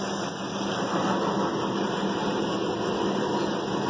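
Combine harvester running steadily while harvesting soybeans: its engine and threshing machinery make a constant drone with a steady low hum.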